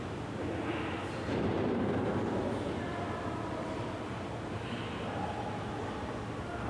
Villa Arson, Avenue Stephen Liegeard, Nice, France - Hallway ambience, voices and footsteps
A group of children in a room nearby, someone whistling, people talking and walking, dropping things somewhere down the corridor.
The walls, floors and ceilings are all made of concrete so reflects sound very well.